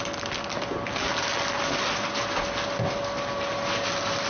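Plastic mailer bag rustling briefly as it is handled, then two soft knocks about a second and three seconds in, over a faint steady hum.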